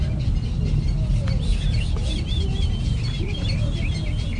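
Small birds twittering in quick, repeated high chirps, starting about one and a half seconds in, over a steady low rumble.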